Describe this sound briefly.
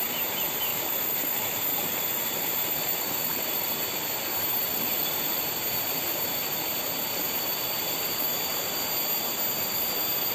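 Riverside forest ambience: a steady high insect drone over an even background hiss, with short runs of rapid chirping coming and going.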